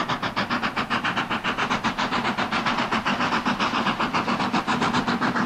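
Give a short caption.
Steam-hauled train approaching, growing steadily louder throughout, with a fast, even beat from the locomotive and its wheels on the rails.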